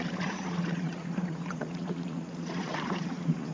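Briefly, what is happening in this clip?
Water lapping and splashing against a plastic kayak hull as the kayaks move, with scattered light clicks and knocks over a low steady hum.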